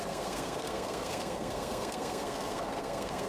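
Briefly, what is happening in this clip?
Steady rushing of strong wind and rain against a car, heard from inside the cabin near a tornado.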